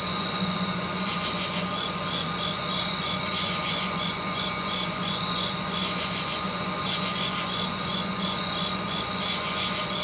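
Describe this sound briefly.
Steady droning ambience of hum and hiss with rapid, regular chirp-like pulsing in bursts.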